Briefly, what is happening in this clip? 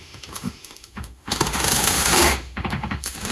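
Scissors blade slitting packing tape on a cardboard box: two strokes of rapid crackling rasp.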